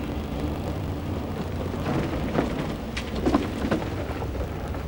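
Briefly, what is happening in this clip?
A car driving along a rough lane.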